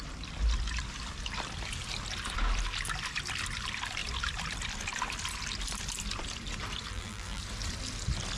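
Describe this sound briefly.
Steady trickling, splashing water.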